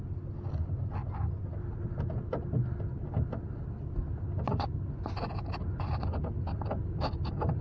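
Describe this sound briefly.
Hands working at the ceiling assembly of an RV roof air conditioner, undoing wing nuts on its control panel: a run of small clicks, knocks and scrapes.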